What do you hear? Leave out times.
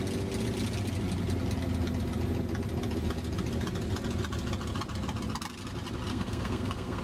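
Engines of a large pack of motorcycles running at low speed and idling in slow, bunched-up traffic: a loud, steady low drone.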